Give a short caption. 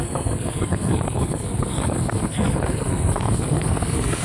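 Wind buffeting the microphone over the steady rumble of a vehicle on the move, with no sudden events.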